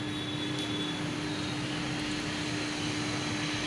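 Steady background drone: an even hiss with one constant low hum, unchanging throughout, with a small click near the end.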